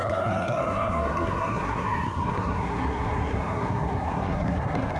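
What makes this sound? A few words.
siren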